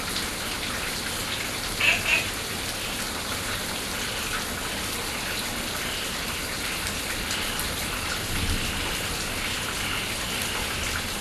樹蛙亭, 埔里鎮桃米里 - After the thunderstorm
Frogs chirping, After the thunderstorm, Insects sounds, Dogs barking